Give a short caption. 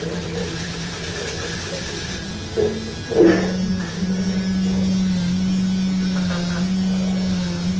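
Electric toothbrush buzzing steadily during tooth brushing.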